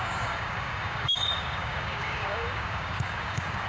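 A referee's whistle gives one short, shrill blast about a second in, signalling the penalty kick. Near the end come two short thumps as the ball is kicked and reaches the goalkeeper.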